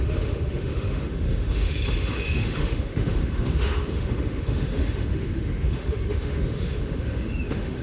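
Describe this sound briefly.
Freight train of covered hopper cars rolling past: a steady rumble of steel wheels on rail.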